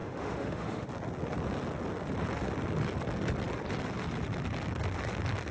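Steady wind buffeting and rushing over the microphone on a motorcycle moving at speed, with the ride's engine and road noise mixed in underneath.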